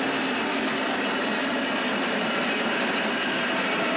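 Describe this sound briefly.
O gauge model trains running on the layout's three-rail metal track: a steady rolling rumble of wheels on rails, with faint high squeals now and then.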